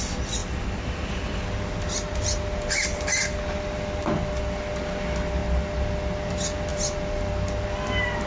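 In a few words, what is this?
servo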